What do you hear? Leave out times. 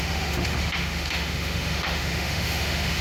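Steady low rumble of street traffic, with about five short sharp clicks scattered through it.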